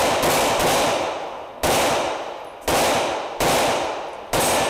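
Rapid pistol fire from a compensated Open-division race pistol: about six sharp shots, the first few about half a second apart, then slower, most about a second apart, each with a short fading echo.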